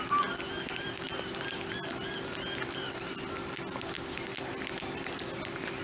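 Flying fox licking and chewing a banana: irregular small wet clicks and smacks of its tongue and mouth, over a steady low hum.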